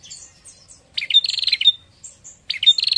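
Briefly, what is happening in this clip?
Female prenjak calling its rapid rattling 'ngetir' call.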